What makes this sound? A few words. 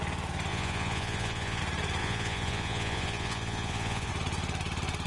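rotary tiller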